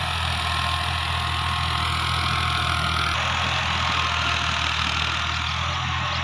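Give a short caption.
Fiat tractor's diesel engine running steadily under load as it pulls a rotavator through the soil. For this tractor the rotavator is a hard pull.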